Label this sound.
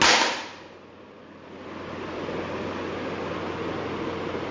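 clothes iron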